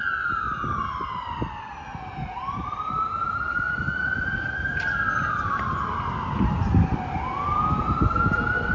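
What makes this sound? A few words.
siren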